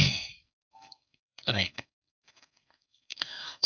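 A man sighs, a breathy exhale with his voice falling in pitch. About a second and a half later there is a short breath sound, and near the end he draws a breath just before he starts speaking again.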